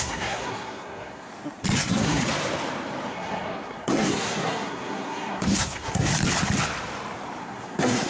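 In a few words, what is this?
fireworks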